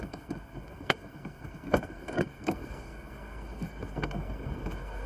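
Scattered faint clicks and scrapes of a 52 mm boost gauge being pushed and twisted into a plastic A-pillar gauge pod, over a low steady hum.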